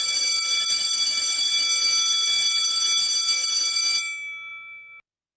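Electric school bell ringing for about four seconds, its clapper striking the gong rapidly. When the striking stops, the gong rings on for about a second and then cuts off suddenly.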